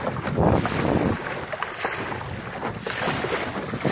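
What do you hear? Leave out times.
Water splashing and lapping irregularly against the hull of a small sailing dinghy under way in choppy sea, with wind buffeting the microphone.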